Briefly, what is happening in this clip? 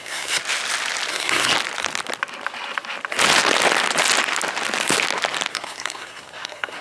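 Footsteps crunching on a dry, gritty dirt path, with crackling of dry grass and leaves.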